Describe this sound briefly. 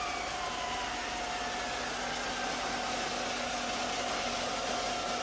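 2018 Detroit DD15 inline-six diesel engine running.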